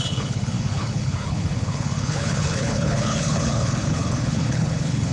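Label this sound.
traffic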